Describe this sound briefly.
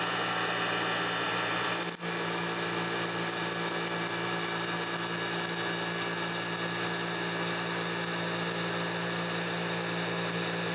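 Manual milling machine rough-milling aluminium with a 10 mm three-flute carbide end mill at about 3000 rpm: a loud, steady cutting hum with a high whine over it. Its note shifts a few times as the cut changes.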